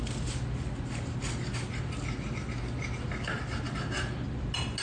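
A HexClad knife sawing through a grilled cheese sandwich on wheat toast, the toasted crust rasping under repeated short strokes, with a few sharp clicks of the blade near the end.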